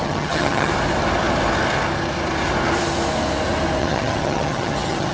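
Plasser & Theurer 08-16 multiple tie tamper running steadily at the worksite: a diesel drone with machinery clatter, and brief rises of hiss about three and five seconds in.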